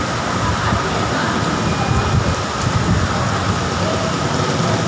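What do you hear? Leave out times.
Heavy rain falling steadily: an even, dense hiss of rain on surfaces.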